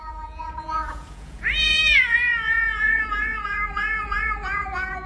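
A cat meowing: a short call, then about two seconds in a long drawn-out meow that rises sharply and then slowly falls, its pitch wavering.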